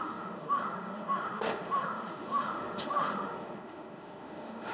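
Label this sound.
bird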